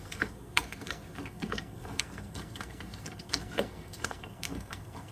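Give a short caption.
Plastic spoon stirring a wet, gritty sand mixture in a bowl as slime powder thickens it into slime: irregular soft clicks and scrapes of the spoon against the bowl, a few louder knocks among them.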